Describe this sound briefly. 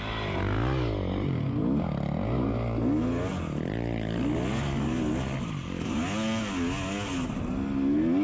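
Dirt bike engine being ridden hard on an enduro trail, revving up and dropping back over and over as the throttle is worked.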